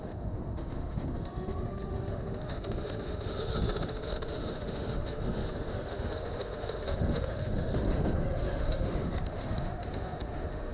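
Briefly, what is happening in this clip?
Custom dual-motor 48 V electric scooter being ridden on a road: steady wind buffeting and tyre rumble.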